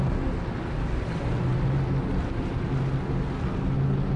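Mercury outboard motor on a center-console boat running at speed through choppy water: a steady engine hum over a wash of water and wind noise.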